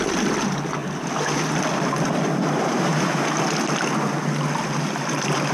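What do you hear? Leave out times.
Sea water sloshing and lapping against an inflatable rowing dinghy as it is rowed with oars along a rocky shore.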